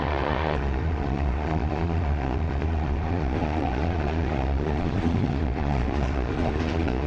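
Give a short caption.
Passenger train running at speed, with a steady noise of wheels on the rails and a moving coach.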